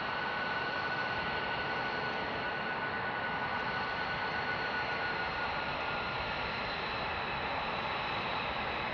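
Jet engines of a formation of F-22 Raptor fighters, twin Pratt & Whitney F119 turbofans each, running at taxi power: a steady rush with high whining tones, one of which fades about two-thirds of the way through.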